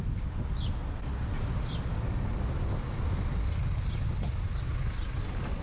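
Wind buffeting a bike-mounted action camera's microphone while riding, a steady low rumble mixed with street and traffic noise. Short high chirps come through about once a second.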